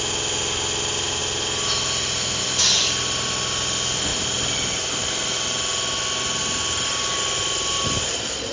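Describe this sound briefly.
Sydney Trains silver double-deck electric train running slowly past.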